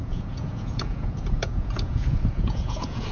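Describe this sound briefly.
Low rumble inside a car's cabin, with scattered light clicks and knocks.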